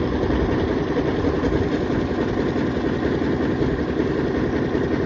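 The boat's Stirling engine running steadily as the boat cruises under way.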